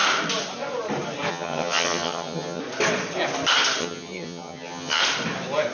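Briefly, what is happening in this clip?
Baseball bat hitting balls into a batting cage net.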